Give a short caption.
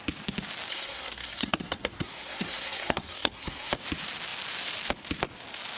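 Aerial fireworks display.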